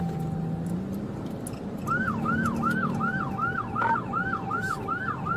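Police car siren switching on about one and a half seconds in, in fast yelp mode: a quick rising-and-falling whoop repeating about three times a second over the squad car's engine and road noise during a pursuit.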